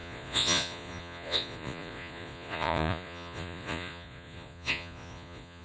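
A wooden spoon and metal fork stirring a thick stew in a wok. Several knocks and scrapes against the pan, the loudest about two and a half seconds in, over a steady low hiss from the simmering pot.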